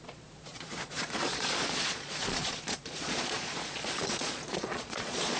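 Fabric rustling and handling noise as a camouflage backpack is turned around by hand, with several light knocks and clicks scattered through it, the sharpest near the end.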